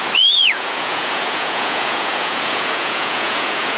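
Steady rush of whitewater pouring through a river rapid. About half a second in, a single short high whistle rises then falls, louder than the water.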